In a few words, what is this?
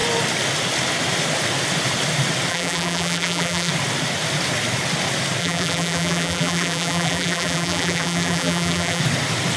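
waterwheel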